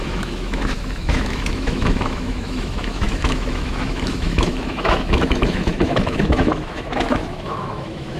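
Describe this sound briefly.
Giant Reign 29 mountain bike descending rocky singletrack: tyres rolling over dirt and rock, with frequent short knocks and rattles from the bike, over a steady low rumble of wind on the camera's microphone.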